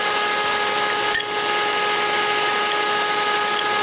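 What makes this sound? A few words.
table saw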